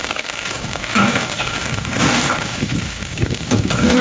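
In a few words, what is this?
frying food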